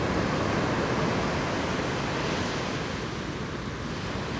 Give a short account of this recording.
Sound of the waves, On the beach, Zoom H2n MS+XY